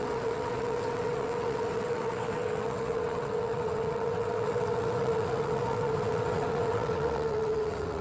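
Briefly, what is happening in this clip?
Wheat thresher running under load as wheat is fed into it, with a steady, loud high hum over a low rumble.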